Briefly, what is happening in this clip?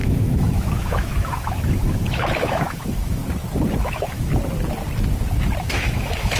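Wind buffeting the microphone: a steady low rumble, with a few faint short rustles over it.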